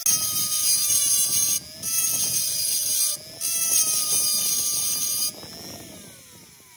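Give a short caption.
Handheld rotary tool with a small abrasive disc grinding rust off a steel hacksaw frame: a high, wavering motor whine with grinding hiss in several short passes.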